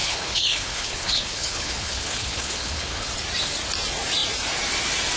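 A few short, high bird chirps over a steady outdoor hiss, the loudest chirp about half a second in.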